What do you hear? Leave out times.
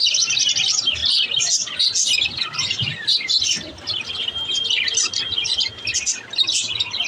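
Several budgerigars chirping and chattering without pause, a dense overlapping stream of quick high notes.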